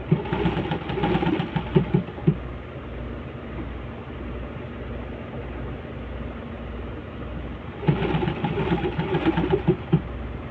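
Black Singer sewing machine stitching in two short runs of rapid clatter, about half a second in and again near the end, with a steady low hum between.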